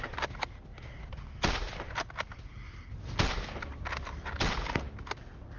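Sharp clacks of foam-dart blasters firing and darts striking: five loud hits a second or two apart, with softer clicks between them.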